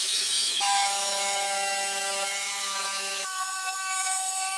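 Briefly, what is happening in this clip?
AEG corded jigsaw cutting a circle through pine boards, its motor whining steadily as the blade saws through the wood, the pitch and tone shifting a few times as the cut curves round.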